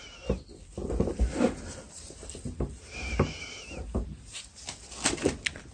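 Light knocks and clicks of Land Rover Series gearbox shafts and gears being handled with gloved hands on a wooden workbench, with plastic-bag rustling. Two faint, brief high squeaks come just after the start and about three seconds in.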